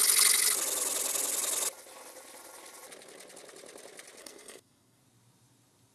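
Pearl oyster shell blade scraped on a diamond sharpening plate, a dense rasping grind; about two seconds in it gives way to a softer, steady rubbing of the shell on a whetstone, which stops about five seconds in, leaving faint room tone.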